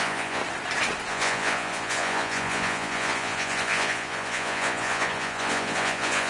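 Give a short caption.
Steady rain falling, a dense even hiss pattering on surfaces.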